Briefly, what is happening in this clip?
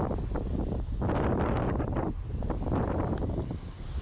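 Wind buffeting the microphone in uneven gusts, over the wash of surf.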